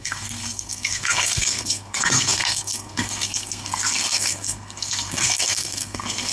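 A hand squeezing and mashing milk-soaked bread pieces with a raw egg in a stainless steel bowl, in irregular short squishes.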